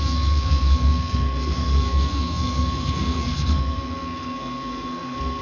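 FANUC Robodrill CNC machining centre running inside its enclosure, with a steady high whine. A hiss and a low rumble run with it and stop about three and a half seconds in.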